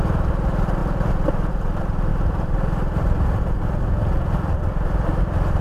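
Motorcycle engine running steadily at cruising speed, with a constant low rumble and road noise.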